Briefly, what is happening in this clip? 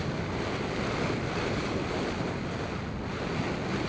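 Water rushing and splashing past the hull of a moving ferry boat, mixed with wind buffeting the microphone: a steady noise that holds at one level throughout.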